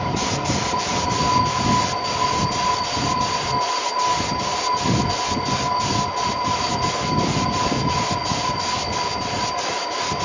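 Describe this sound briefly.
Air paint spray gun hissing as it sprays red paint onto chainsaw housing parts.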